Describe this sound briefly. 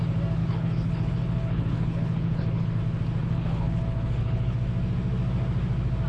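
Speedboat engine running steadily at speed, a constant low drone, with water rushing along the hull.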